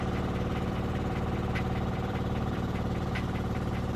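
Outrigger fishing boat's engine running steadily as the boat motors along, with a faint sharp tick recurring about every second and a half.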